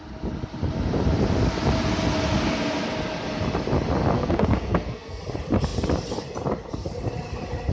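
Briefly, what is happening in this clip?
WAP-7 electric locomotive hauling an express passenger train past at speed.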